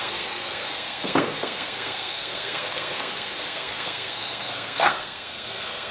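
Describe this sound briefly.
Hands rubbing salt into raw chickens on a steel worktable.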